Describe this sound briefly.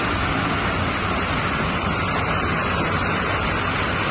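Loud, steady rushing of a mudflow: muddy water and debris streaming fast over a mountain road after heavy rain and hail.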